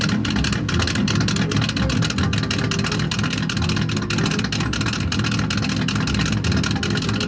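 Straight-piped Buick engine idling at the open exhaust tip: a steady, rapid run of even exhaust pulses.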